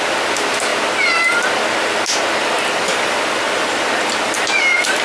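A cat meowing twice, short rising-and-falling calls about a second in and again near the end, over a steady background hiss. A few light clicks come from the plastic lid of a garlic salt shaker being worked open.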